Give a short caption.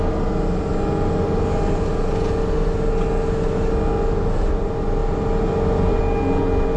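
Tracked skid loader's diesel engine running steadily under load, with a steady high tone over the engine's drone, as the machine spreads and smooths dirt.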